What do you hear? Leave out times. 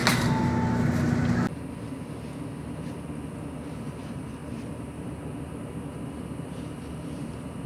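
Supermarket background: a steady low hum with several sharp clicks and knocks as items and the cart are handled.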